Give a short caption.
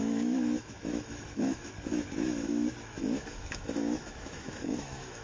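KTM 300 XC-W TPI single-cylinder two-stroke dirt bike engine revving up and down over and over as the rider works the throttle on a tight trail.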